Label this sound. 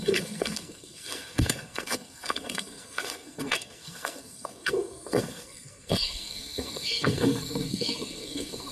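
cracking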